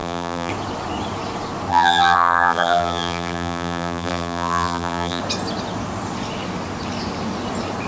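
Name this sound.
animal call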